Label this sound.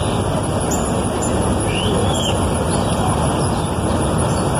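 bird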